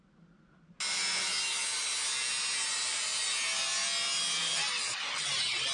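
Angle grinder cutting through thin sheet metal: a loud, steady grinding hiss of the wheel in the metal that starts abruptly about a second in.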